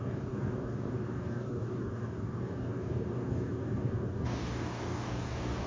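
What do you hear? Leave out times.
Nyle L200 Pro dehumidification kiln running, its circulation fans and blower giving a steady hum with several steady tones, with the heat on and the compressor off.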